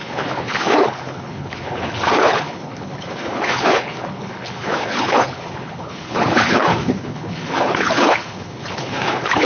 Matoska Park - Waves hitting the boat ramp
The microphone was place a few feet from the water line as waves lapped against the boat ramp.